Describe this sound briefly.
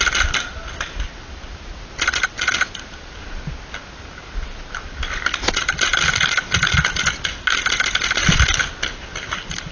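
Bursts of rapid clicking and rattling from paintball gear, coming in several clusters.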